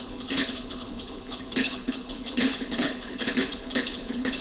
Lörick, Düsseldorf, Deutschland - Düsseldorf, Wevelinghoferstr, kybernetic op art objects
The sound of kybernetic op art objects of the private collection of Lutz Dresen. Here no. 01 an rotating wood object
soundmap nrw - topographic field recordings, social ambiences and art places
Düsseldorf, Germany, 25 April